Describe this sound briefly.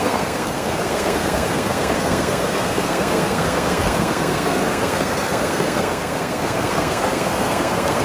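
Steady rain pouring down, an even, continuous hiss.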